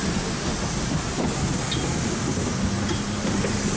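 Steady cabin noise inside an Airbus airliner moving on the ground: the even rush and low hum of the jet engines and cabin air, with a few light knocks now and then.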